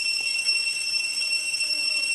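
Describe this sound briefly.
Insects in the forest keep up a steady, high-pitched buzzing drone that never breaks, with a few faint ticks from a knife slicing on a wooden chopping block.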